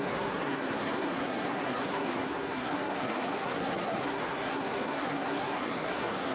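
Steady rushing noise inside a Boeing 737-800 cockpit in level flight at about 270 knots. It is an even wash of airflow and machinery noise with no distinct events.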